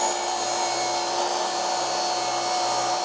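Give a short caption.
Compound miter saw running at full speed with a steady motor whine, its tilted blade lowered through a clamped wooden board in a compound bevel-and-miter cut.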